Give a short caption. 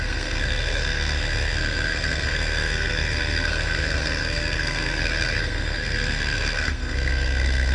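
Minneapolis-Moline GVI tractor's six-cylinder engine running steadily under load as it pulls down the track.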